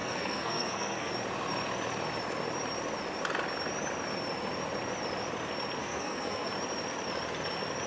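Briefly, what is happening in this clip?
Steady diesel engine rumble and water noise from motor barges on the canal.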